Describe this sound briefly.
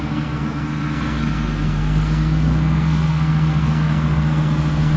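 Case IH Quadtrac tracked tractor's diesel engine running steadily under heavy load as it pulls a wide tillage implement through stubble.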